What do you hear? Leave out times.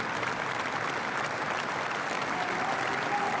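Sustained applause from a large standing audience, an even clapping that neither builds nor fades.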